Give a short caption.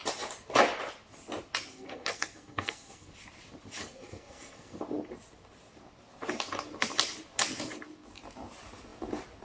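Wrapping paper rustling and crinkling in irregular bursts as it is folded and pressed by hand against a large cardboard carton.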